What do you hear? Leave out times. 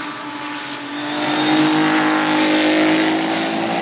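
Maserati MCXtrema's 3.0-litre twin-turbo V6 at full load on track, its pitch climbing as the car accelerates and grows louder.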